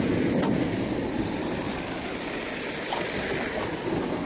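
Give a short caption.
Steady running noise of a standing 71-619 tram as someone boards through its door.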